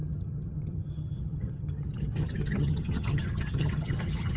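Water poured from a plastic bottle into an empty stainless steel electric kettle, splashing into the metal pot, starting about two seconds in.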